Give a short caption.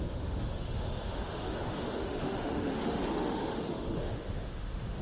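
Ocean surf breaking and washing up the sand, with wind buffeting the microphone.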